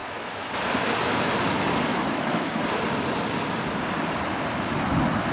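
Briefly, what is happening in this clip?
Ocean surf: waves washing in and breaking.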